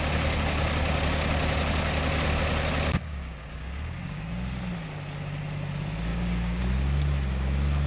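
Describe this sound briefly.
A vehicle engine running steadily.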